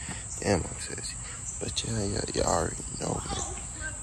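A steady high-pitched drone of insects, with a man's voice speaking a few words over it about a second in and again in the second half.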